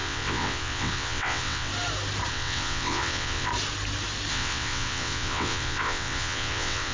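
Diced carrot and onion sizzling steadily in oil in a frying pan, being lightly sautéed, while a plastic spatula stirs them, scraping and tapping against the pan now and then.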